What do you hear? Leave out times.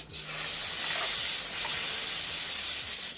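Heated knife blade hissing and sizzling as it melts its way through a block of ice.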